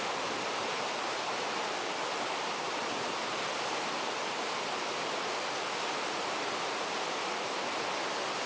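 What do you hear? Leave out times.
Waterfall cascading over boulders into a churning pool: a loud, steady rush of white water.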